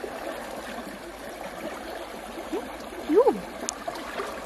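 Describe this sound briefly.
Wet handling of an opened freshwater pearl mussel: clusters of clicks as pearls are scooped and knock together, and a few short squelchy squeaks as hands work through the flesh, over a steady trickle of water.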